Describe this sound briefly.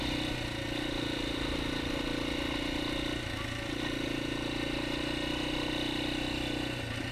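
Yamaha XT250's single-cylinder four-stroke engine running under way on a dirt road.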